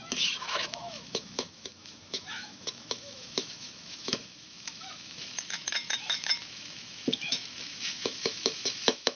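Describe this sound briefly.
Fried rice sizzling in a wok while a slotted metal spatula stirs and turns it, scraping and clacking against the pan in quick repeated strokes over a steady hiss.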